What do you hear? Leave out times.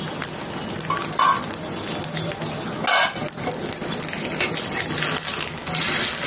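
Rice-flour crepe batter sizzling and crackling softly on a hot black griddle pan.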